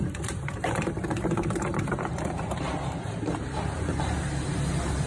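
Scattered light clicks and scrapes on a plastic tub where hatchling iguanas are moving, over a steady low hum, with a sharper knock near the end as one is picked up by hand.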